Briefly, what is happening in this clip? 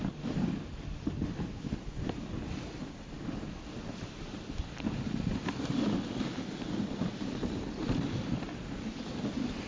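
Wind buffeting the microphone on a moving dog sled, with the sled gliding over snow: a rough, rushing noise that swells and fades unevenly.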